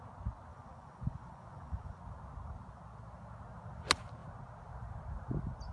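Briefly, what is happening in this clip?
Golf iron striking a ball off turf.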